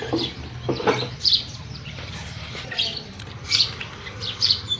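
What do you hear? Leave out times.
Lovebirds chirping and squawking in many short, high-pitched calls over a low steady hum.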